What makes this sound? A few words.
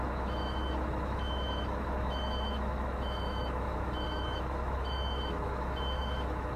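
truck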